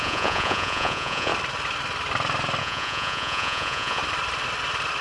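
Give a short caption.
Royal Enfield single-cylinder motorcycle engine running steadily as the bike rides downhill, heard from the rider's seat.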